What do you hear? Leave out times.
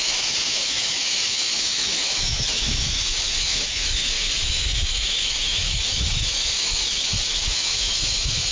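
Lego RC motors and their gear trains driving an 8x8 Lego Technic truck: a steady high whine and hiss with a slightly wavering pitch.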